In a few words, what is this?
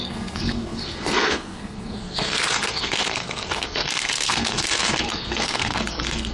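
plastic bag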